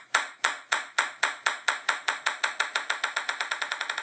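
A ping-pong ball bouncing on a hard table: sharp ringing taps about three a second at first, coming faster and quieter as the ball loses height, until they run together into a rapid patter near the end.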